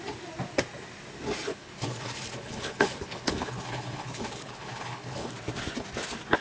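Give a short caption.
Kitchen knife cutting raw chicken breast on a wooden cutting board: irregular sharp knocks of the blade striking the board.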